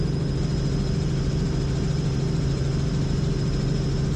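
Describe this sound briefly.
Helicopter in flight: a steady low drone of engine and rotors with a constant high whine above it.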